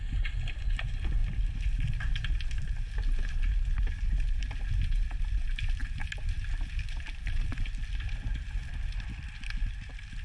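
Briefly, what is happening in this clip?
Underwater ambience picked up by a diver's camera: a steady low rumble of water with a faint steady high tone and scattered clicks.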